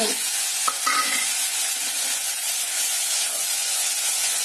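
Cut lemon pieces frying in a little hot oil in a stainless-steel pot: a steady sizzling hiss.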